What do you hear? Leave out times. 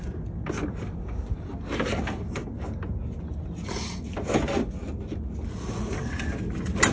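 Scattered light knocks, clunks and scrapes of a replacement radiator and fan assembly being lowered and worked into a car's engine bay, over a steady low background rumble.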